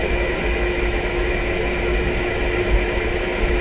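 A steady low hiss with a faint constant hum underneath.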